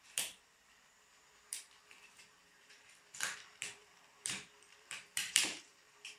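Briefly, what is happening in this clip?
Plastic toy train track and carriages cracking and snapping under stiletto heels, in irregular sharp cracks.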